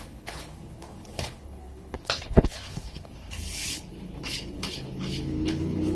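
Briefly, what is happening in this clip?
Handling noise on a phone's microphone: a run of rustles and light taps as the phone is moved about against skin and clothing.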